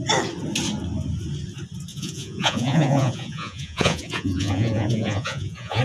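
Dogs barking and whimpering: two sharp barks in the first second, then whiny, wavering calls near the middle and another sharp bark about four seconds in.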